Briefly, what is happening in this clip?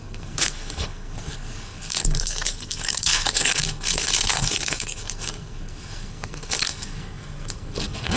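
Foil trading-card pack wrappers being torn open and crinkled by hand, with cards rustling as they are handled.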